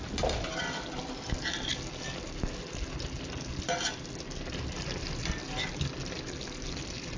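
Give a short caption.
Eggplant in tomato sauce sizzling in a stainless steel frying pan while a spatula stirs it, clicking and scraping against the pan.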